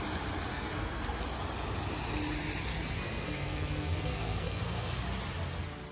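Water from a decorative waterfall fountain falling into a shallow pool: a steady rushing splash, fading out near the end.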